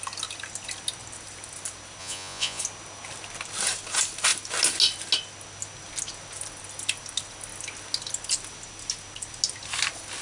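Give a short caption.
Coconut milk dripping and trickling into a steel pot as a hand squeezes wet shredded coconut pulp in a plastic strainer. The drips and squeezes are faint and come irregularly.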